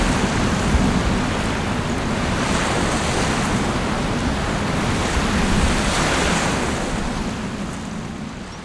大菓葉漁港, Xiyu Township - Small beach
Small beach, Sound of the waves, Aircraft flying through
Zoom H6+Rode NT4